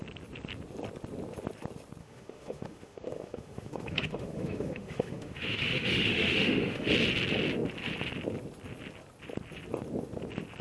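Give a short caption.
Bicycle riding over rough, frozen sea ice: the tyres crunch and bump over the uneven surface in a dense, irregular run of knocks.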